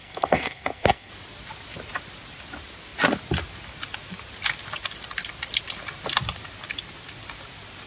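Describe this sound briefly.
Scattered light taps, scuffs and clicks from a Ragdoll kitten pouncing on and batting a wand toy on a woven rug.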